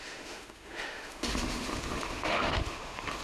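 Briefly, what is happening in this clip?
Mountain bike riding over leaf-covered, rocky dirt singletrack: tyres crunching through leaves and dirt, with many sharp clicks and rattles from the bike over rocks and roots.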